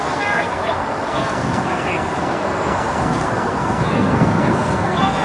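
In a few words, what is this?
ambience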